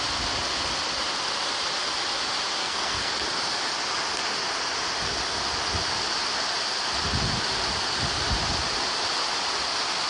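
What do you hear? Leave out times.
Heavy rain pouring down steadily, a dense even hiss.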